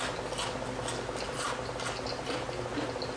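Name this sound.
chewing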